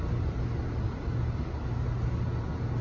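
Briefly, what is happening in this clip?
Inside an M3A electric railcar: a steady low hum from the car's equipment.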